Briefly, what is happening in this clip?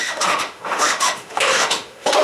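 Metal and plastic parts of a power wheelchair base being unbolted and handled.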